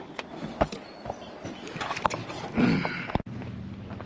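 Irregular light knocks and clicks, with a brief voice sound about three seconds in; the sound cuts off abruptly just before the end.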